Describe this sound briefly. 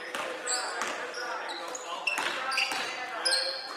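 A basketball being dribbled on a hardwood court during live play, with players and coaches shouting and calling out throughout, in a large gymnasium.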